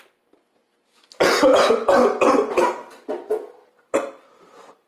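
A man coughing hard and repeatedly, his mouth and throat burning from a Carolina Reaper-coated nut. The coughs come as a fit of several from about one and a half seconds in, with one more about four seconds in and another near the end.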